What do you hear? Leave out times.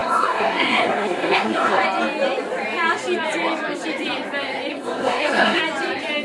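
Several people talking at once in a continuous party chatter of overlapping voices.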